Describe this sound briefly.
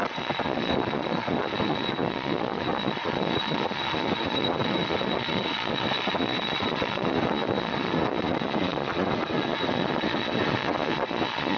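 Boeing 747-400's four GE CF6-80C2 turbofan engines running at taxi power: a steady jet rumble with a thin high whine above it.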